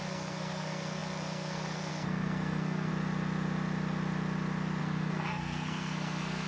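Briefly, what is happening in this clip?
Briggs & Stratton Vanguard 18 HP V-twin engine on a 5000-watt portable generator running steadily at its governed speed, with a few abrupt shifts in tone. It has been left running to burn off its fuel, and the earlier smoke from gas in the wrong places has stopped.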